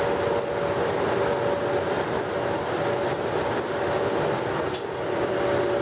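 FS class E.652 electric locomotive passing slowly at the head of a train of tank wagons, its traction equipment and cooling fans giving a steady hum with a high whine. A hiss rises a little before the middle and cuts off sharply about two seconds later.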